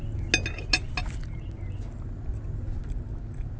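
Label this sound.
cutlery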